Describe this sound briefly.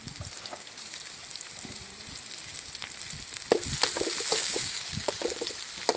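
Sliced onions sizzling steadily in hot oil in an aluminium kadai, with a slotted metal spoon stirring and scraping against the pan.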